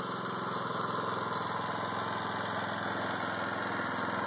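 Harbor Freight Predator 173 cc single-cylinder four-stroke engine running steadily, belt-driving a car alternator that is pulling almost no load.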